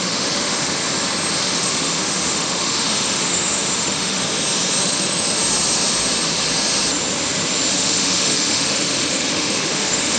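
Aircraft turbine engines running steadily: a constant high whine over an even rush of noise.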